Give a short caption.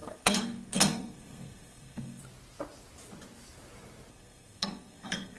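Metal clicks and knocks from an Emco lathe's four-jaw chuck being worked by hand: the chuck key is fitted and turned in the jaw screws and the chuck is rotated to true the part. About eight separate knocks.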